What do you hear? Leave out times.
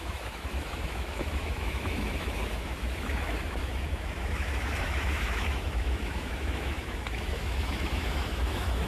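Sea waves washing against a rocky shore, swelling and easing irregularly, over a steady low rumble of wind on the microphone.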